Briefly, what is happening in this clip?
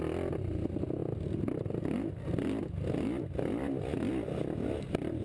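Racing quad (ATV) engine revving up and down as it is ridden hard around a dirt track, heard from the rider's helmet camera, with other quads racing close alongside.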